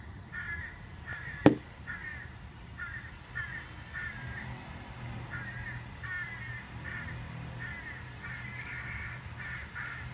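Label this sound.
crow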